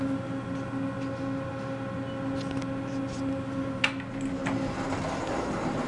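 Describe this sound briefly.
Passenger traction elevator, taken for an Otis Gen2, running down: a steady hum of several fixed tones from the drive and car, with a few light clicks.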